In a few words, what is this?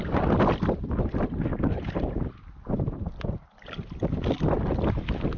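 wind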